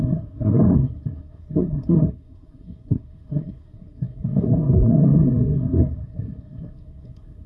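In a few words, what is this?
breathing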